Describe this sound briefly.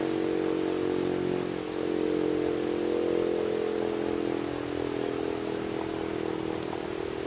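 Super Sirex outdoor warning siren sounding a steady tone on a monthly test.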